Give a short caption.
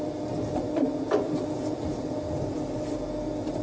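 Elevator car humming steadily as a low two-tone drone, with a few short knocks and clicks.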